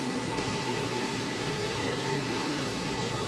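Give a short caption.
Chassis dynamometer rollers spun by the dyno's motor at about 31 mph during a coast-down calibration.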